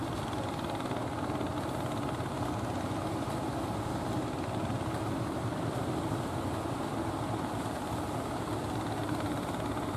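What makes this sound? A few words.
boat engine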